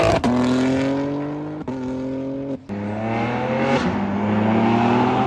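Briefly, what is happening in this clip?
BMW G82 M4's twin-turbo straight-six, breathing through an Fi valvetronic catback with catless downpipes, accelerating hard past the listener in several separate runs.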